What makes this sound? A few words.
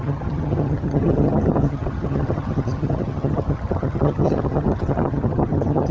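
wind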